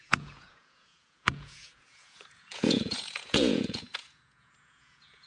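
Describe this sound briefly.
Proyama 68cc two-stroke chainsaw being pull-started: single sharp pops on the first pulls.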